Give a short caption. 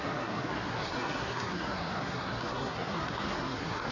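Steady rush of a clear mountain river running over rocks and riffles.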